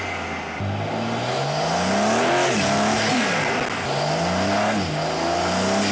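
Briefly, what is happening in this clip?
BMW S58 twin-turbo inline-six, fitted with a Dinan carbon fiber cold-air intake, accelerating hard as the car drives past. Its pitch climbs and drops back several times as it revs up through the gears.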